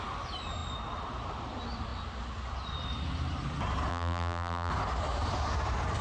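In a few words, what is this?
traffic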